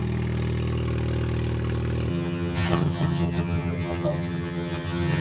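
A VW MK6 Jetta GLI's 2.0 turbocharged four-cylinder runs with its downpipe removed, exhausting straight out of the turbo with nothing restricting it. It idles steadily at first, then turns rough and uneven about two and a half seconds in, and its pitch rises near the end as it is revved.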